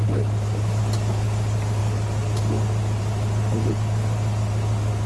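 Steady low mechanical hum, with a few light clicks and knocks from hands working the convertible top's header latches.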